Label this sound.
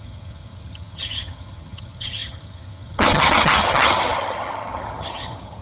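handgun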